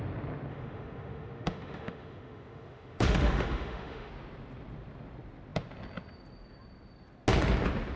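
Fireworks: two loud aerial shell bursts, about three seconds in and just before the end, each dying away in a long echo, with smaller cracks in between.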